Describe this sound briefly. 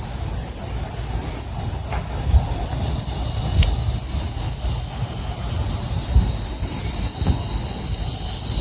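Crickets chirring in a steady, high-pitched chorus, with a low rumble and a couple of faint clicks from the phone being moved about.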